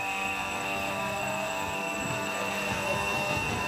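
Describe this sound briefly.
Bixler 3's electric motor and pusher propeller whining steadily in flight, heard from on board over a steady rush of air.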